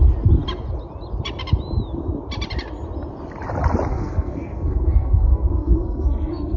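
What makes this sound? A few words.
bird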